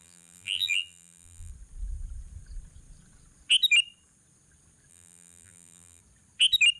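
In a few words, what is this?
bulbul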